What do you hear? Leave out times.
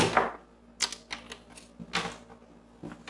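A coiled plastic power cord being unwound by hand: a string of short, irregular clicks and rattles as the cable and its plug knock about.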